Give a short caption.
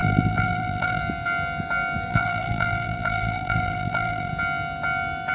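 Japanese level-crossing warning bell ringing in a steady, evenly repeating clang while an electric train approaches.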